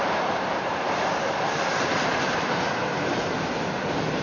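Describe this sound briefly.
Long container freight train passing.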